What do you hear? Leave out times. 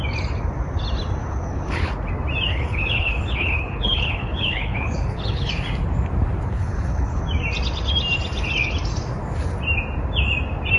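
Several garden birds singing at once, a chorus of overlapping chirps, trills and a few high whistled notes, over a steady low background rumble.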